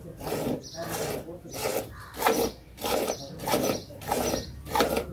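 Hand milking a cow into a steel bucket: squirts of milk hiss into the frothy milk already in the pail, at a steady rhythm of about two squirts a second.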